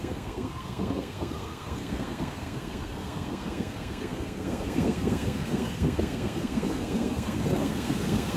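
Wind buffeting the microphone with surf breaking on the shore, a gusty rumble that gets louder about halfway through, the hiss of the wash rising near the end.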